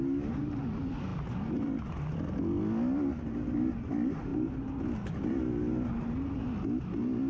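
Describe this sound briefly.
Dirt bike engine being ridden hard around a motocross track, revving up and dropping back over and over as the rider accelerates, shifts and brakes.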